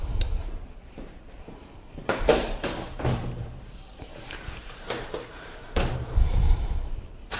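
A few soft knocks and scrapes, spread out and quiet: a plastic bubble-remover tool worked down inside a glass canning jar of chunky salsa to release trapped air bubbles before sealing.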